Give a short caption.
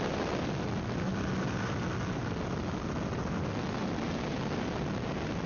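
Open cockpit of a de Havilland Tiger Moth biplane in flight: loud, steady rushing of wind over the microphone with the engine's drone underneath.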